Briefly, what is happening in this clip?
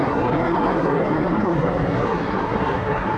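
Boeing 787 jet engines at takeoff power on the takeoff roll: a steady roar.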